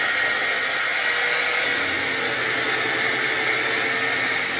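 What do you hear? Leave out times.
Corded electric drill driving a homemade disc sander.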